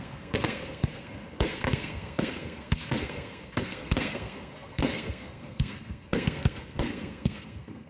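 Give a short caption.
A professional fireworks display going off at close range.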